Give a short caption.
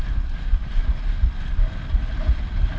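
Wind rushing over the microphone of a camera on a road bike riding at about 15 to 24 mph, a steady loud rumble, with the tyres humming on asphalt.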